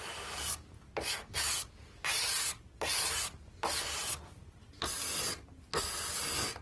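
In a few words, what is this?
hand scraper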